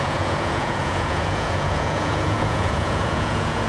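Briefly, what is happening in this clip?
Steady street traffic noise: the engines and tyres of vehicles on a wide multi-lane road, with a low engine hum under it.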